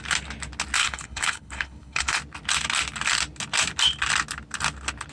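A 3x3 plastic Rubik's cube having its layers turned quickly by hand: an irregular run of sharp clicks and clacks, several a second.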